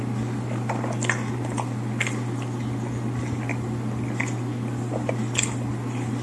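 A person chewing a mouthful of crunchy sushi roll close to the microphone, with irregular soft crunches and wet mouth clicks. A steady low hum runs underneath.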